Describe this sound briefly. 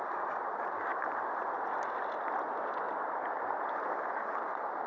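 Shallow river water running over pebbles and stones, a steady rushing.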